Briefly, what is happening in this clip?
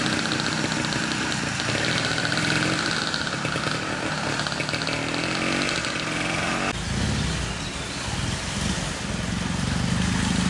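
Classic off-road motorcycles' engines running and revving as they ride up a forest trail one after another.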